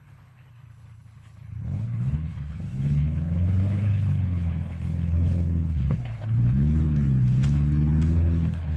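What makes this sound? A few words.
car engine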